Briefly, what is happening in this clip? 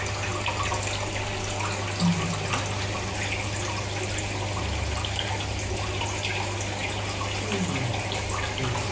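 Water trickling and dripping, with many small light drips over a steady low hum.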